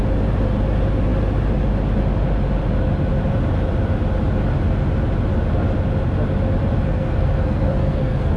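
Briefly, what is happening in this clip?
Aeroprakt A-22 Foxbat ultralight in flight, heard from inside the cockpit: engine and propeller running at a steady drone.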